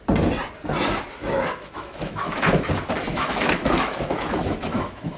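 Two Great Pyrenees playing rough, with dog vocalisations and barks over scuffling and bumping, starting suddenly about half a second in and going on in irregular bursts.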